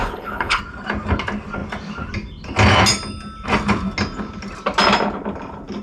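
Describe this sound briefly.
Irregular metal clanks, scrapes and rattles of hand tools and bicycle crank parts being worked in a bench vise, opening with a heavy thump.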